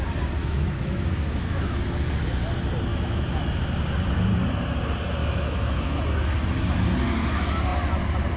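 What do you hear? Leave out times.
Car engine idling steadily with a low rumble, over the chatter of people standing nearby.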